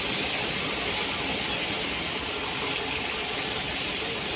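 Steady engine and tyre noise heard from inside a bus cab moving along a wet road.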